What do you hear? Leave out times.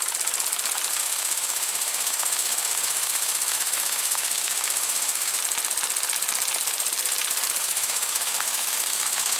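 Breaker/hammer attachment of a 1/16 scale RC excavator chattering steadily with very rapid strokes as its metal striker works into chunks of hard clay.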